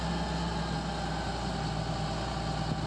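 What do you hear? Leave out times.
John Deere 644D wheel loader's diesel engine running.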